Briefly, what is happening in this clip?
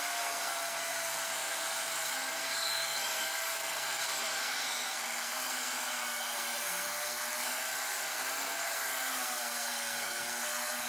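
Electric power saw running and cutting plywood: a steady motor whine over a high hiss, its pitch wavering slightly as the blade loads.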